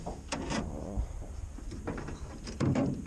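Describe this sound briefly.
Handling noise as fishing rods and gear are moved about in an aluminium jon boat.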